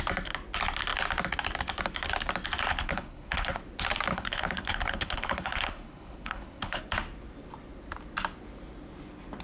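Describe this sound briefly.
Fast typing on a Gamakay LK67 65% mechanical keyboard with Gateron Pro Yellow linear switches, an aluminium plate and a PE foam mod: a dense run of keystrokes with a top-out clack on the upstroke, which the owner puts down to the Pro Yellows.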